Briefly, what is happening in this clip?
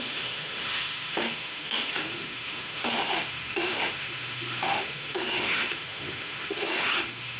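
Diced radish and its greens sizzling in hot oil in a metal kadhai.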